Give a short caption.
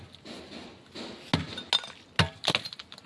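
Metal bar striking and chipping the concrete of a tomb niche to widen its opening. The blows come as several sharp, separate knocks at irregular intervals, with the clink of broken pieces.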